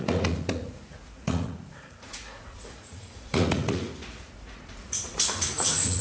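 Beagle puppies' paws and claws tapping and clicking on a tiled floor as they move about, with a few separate knocks early on, one sharp click about a second in, and a busier clatter of clicks near the end.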